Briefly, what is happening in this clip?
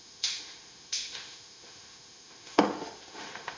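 Metal clinks and knocks of tools and parts in an engine bay while a new idler pulley is fitted: about eight separate sharp taps.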